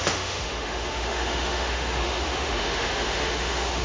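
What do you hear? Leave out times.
A cutting torch burning through rusted, seized shock-absorber bolts on a semi truck: a steady flame roar.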